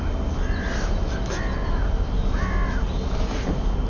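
Three short, harsh bird calls, each rising and falling in pitch, about a second apart, over a low steady hum.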